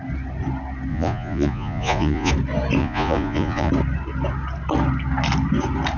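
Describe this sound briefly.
Close-miked eating sounds from a person eating by hand.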